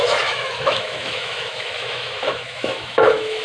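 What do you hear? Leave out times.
A wooden spatula stirring and scraping a thick onion-tomato spice masala in a nonstick kadai, over a steady sizzle of frying. Several sharp, irregular scrapes of the spatula against the pan stand out.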